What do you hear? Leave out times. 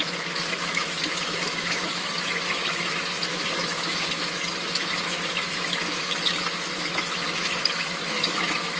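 Aquarium water trickling and splashing in a steady rush, the flow through the sump and tank system.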